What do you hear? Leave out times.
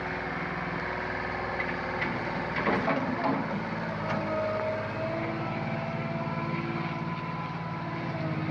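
Small skid steer loader's engine running steadily under hydraulic load, its pitch rising and dipping as the machine is driven and the arms are worked.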